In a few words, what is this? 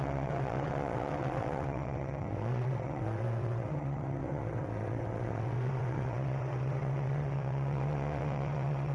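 snowmobile engine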